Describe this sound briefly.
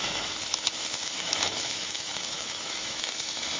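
Stick-welding arc from a 2.5 mm electrode burning on 5 mm steel plate at high amperage: a steady crackling sizzle with a few sharp pops.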